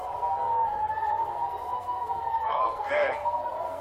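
Civil-defence air raid siren wailing in a steady tone that slowly rises and falls in pitch.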